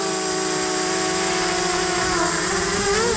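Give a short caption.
Tarot 250 quadcopter's electric motors and propellers whining, heard from the onboard camera.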